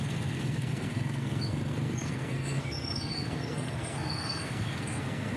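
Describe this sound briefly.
Street traffic: a steady low drone of motorcycle and tricycle engines running close by, with a few short faint high chirps over it.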